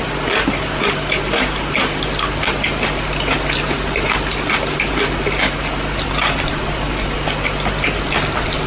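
A person chewing soft food (boiled potatoes and fried mushrooms) close to the microphone: irregular wet mouth smacks and clicks, about two a second, a little louder in the first two seconds.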